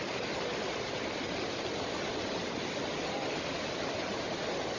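Steady rush of muddy runoff water cascading down a rocky hillside and streaming across a road.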